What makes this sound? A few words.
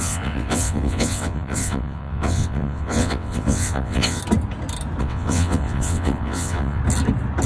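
ratchet wrench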